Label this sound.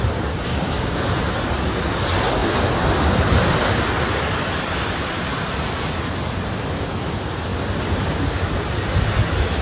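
ocean waves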